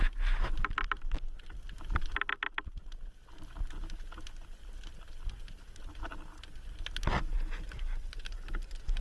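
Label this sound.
speargun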